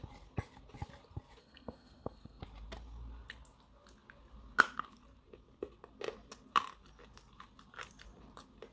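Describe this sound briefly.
Close-up biting and chewing of a dry, crumbly chunk of clay: irregular crisp crunches and cracks.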